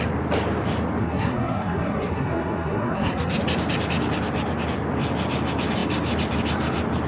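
Pink felt-tip marker (Texta) rubbing on paper in short colouring strokes, faint; the strokes come quicker and closer together from about halfway through.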